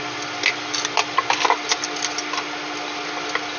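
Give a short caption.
Kitchen knife slicing a carrot into rounds on a plastic cutting board.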